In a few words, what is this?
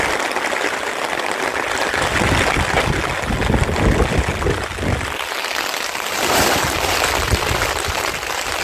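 rain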